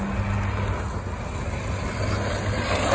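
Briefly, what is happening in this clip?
ARRMA 4x4 3S BLX brushless electric RC short-course truck driving fast over grass and dirt, its motor whining and tyres scraping and throwing dirt.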